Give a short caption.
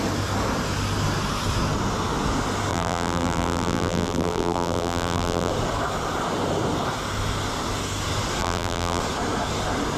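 Self-service car wash pressure wand firing a steady high-pressure jet of water onto a pickup truck, with a steady low hum underneath.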